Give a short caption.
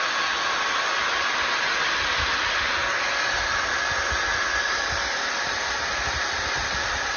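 Corded power drill spinning a sanding pad against a walnut and cherry bowl turning on a wood lathe: a steady motor whine over the hiss of abrasive on wood.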